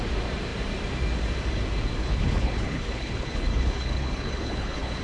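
Hong Kong double-decker electric tram running along its street track, heard from on board as a steady low rumble of wheels and motors.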